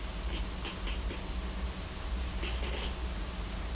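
A few faint, scattered rustles and ticks of hands handling a clump of deer hair, over a steady low hum.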